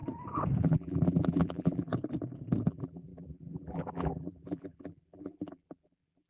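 E-mountain bike descending a rough trail: tyres thudding and the bike rattling over bumps in an irregular run of knocks, dying away for a moment near the end.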